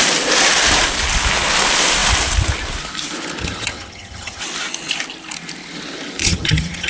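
A cast with a baitcasting rod and reel: a whoosh as the rod swings, then line running off the spool for about three seconds, fading. A few sharp clicks follow from the reel as the retrieve begins.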